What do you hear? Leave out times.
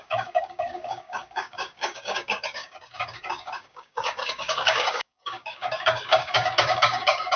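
A wire whisk beating eggs and oil in a stainless steel bowl: rapid scraping and clicking strokes of the wires against the metal, with the bowl ringing.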